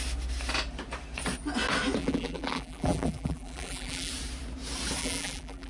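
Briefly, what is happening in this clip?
A quarter flipped and landing on a tabletop.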